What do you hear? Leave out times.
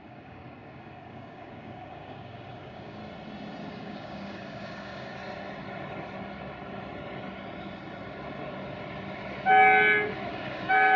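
Romanian 060-DA (LDE2100) diesel-electric locomotive with its Sulzer six-cylinder diesel, approaching with a freight train and sounding its horn several times.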